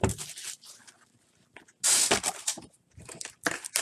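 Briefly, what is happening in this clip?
Foil trading-card packs and their cardboard hobby box being torn open and handled: repeated bursts of crinkling and tearing.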